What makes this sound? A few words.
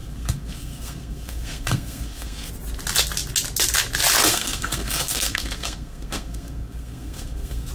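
card pack wrapper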